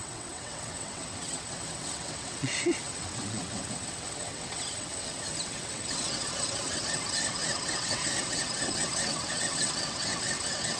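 Radio-controlled scale rock crawler's electric motor and gearbox whining as it drives slowly at the stream's edge, the high whine growing louder about halfway through. Flowing stream water runs underneath.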